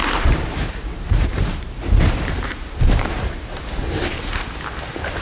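Four soft, low thumps about 0.8 seconds apart in the first half, over quiet room tone.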